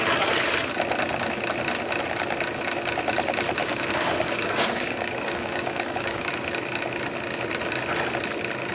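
Drill press running a home-made dough mixer, its steel hook turning a big batch of bread dough in a rotating propane-tank bowl, with a steady, rapid rattle.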